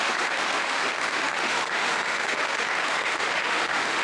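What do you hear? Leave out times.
Audience applause: many hands clapping together in a dense, steady patter.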